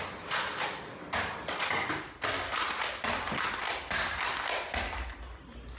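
Toy Nerf foam-dart blasters being primed and fired in a rapid, irregular run of sharp clacks and thuds, several a second, thinning out in the last couple of seconds.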